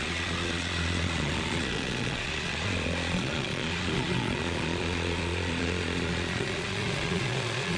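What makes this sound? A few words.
jigsaw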